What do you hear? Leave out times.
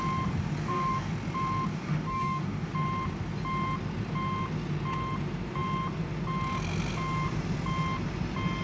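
A truck engine running steadily with a reversing alarm beeping at even intervals.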